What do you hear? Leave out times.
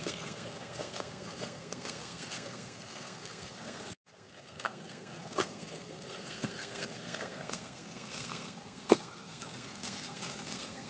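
Soft rustling and handling noises of grass turf and a woven basket, with light scattered ticks over quiet outdoor ambience.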